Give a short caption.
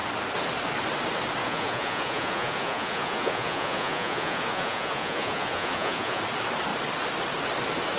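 Flowing stream water rushing in a steady, even hiss.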